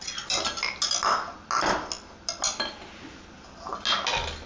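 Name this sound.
spatula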